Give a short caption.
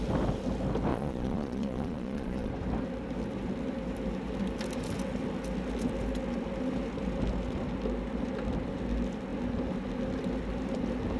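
Wind rushing over the microphone of a handlebar-mounted camera on a racing bicycle at speed: a steady, loud rush with a few faint clicks.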